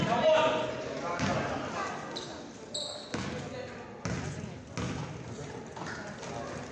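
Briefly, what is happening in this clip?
Basketball being dribbled and bounced on a hardwood gym floor during game play.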